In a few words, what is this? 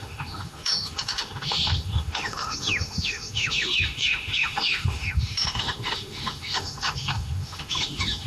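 bird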